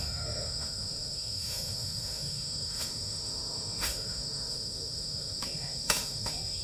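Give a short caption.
Insects trilling in a steady, unbroken high-pitched drone, with a few sharp clicks or taps scattered through.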